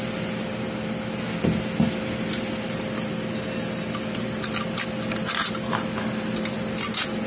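Short metallic clicks and scrapes of small bolts being handled and set by hand into an automatic transmission's control module and valve body, coming in scattered clusters over the second half, over a steady background hum.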